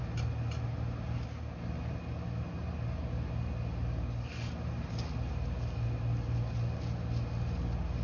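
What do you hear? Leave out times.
Kitchen background: a steady low mechanical hum, with scattered light clinks and clatters of metal cookware.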